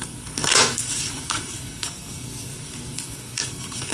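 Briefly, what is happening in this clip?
A deck of oracle cards being shuffled by hand: soft flicking and ticking of the cards throughout.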